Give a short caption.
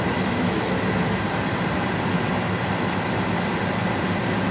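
Steady hum and rush inside a stationary car's cabin: the engine idling with the air-conditioning fan blowing, a low even drone under a constant airy hiss.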